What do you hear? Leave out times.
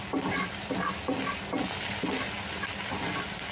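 Shrimp and onions frying in butter in a kadai whose nonstick coating is worn off, sizzling steadily while a wooden spatula stirs them, with frequent scrapes and taps of the spatula against the pan.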